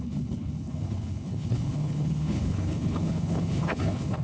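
MerCruiser 6.2-litre V8 (300 hp, Bravo 3 sterndrive) revving up under throttle, rising in pitch over the first couple of seconds and then holding a strong steady drone as the runabout accelerates onto plane. A few brief thumps or gusts come in near the end.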